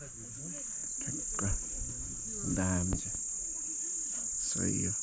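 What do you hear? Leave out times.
Steady high-pitched buzz of an insect chorus in mountain forest.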